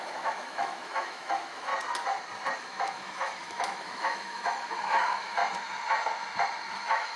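Zimo sound decoder in a Hornby 00 gauge model of the LNER A4 Bittern, playing steam-locomotive exhaust chuffs through the model's small speaker. The chuffs come as a steady beat of about three a second over a light hiss while the model runs.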